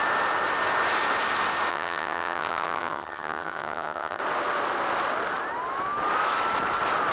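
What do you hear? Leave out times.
Electric pusher motor and propeller of a Bixler RC foam plane, heard from the onboard camera, whining and rising and falling in pitch with the throttle over wind rush.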